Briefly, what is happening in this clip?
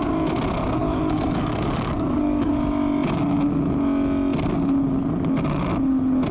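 Nissan 370Z's V6 heard at the tailpipe through an aftermarket exhaust while driving.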